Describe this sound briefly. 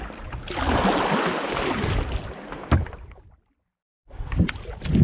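Wind buffeting a GoPro's microphone, with water splashing and lapping as a sea kayak is paddled across open sea.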